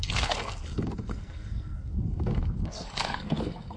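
Water splashing and sloshing around a boat as a hooked bass is fought in. Several short, uneven splashes sit over a steady low rumble.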